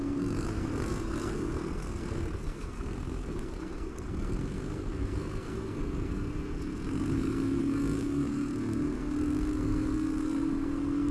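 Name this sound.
moped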